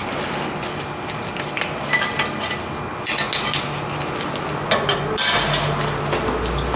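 Small metal brake pad hardware clips clinking and rattling as they are handled at a caliper bracket: a few sharp clinks about three seconds in, and a louder clatter about five seconds in.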